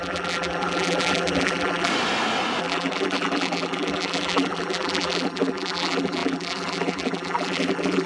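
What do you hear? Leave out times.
JR Freight EF65 electric locomotive passing.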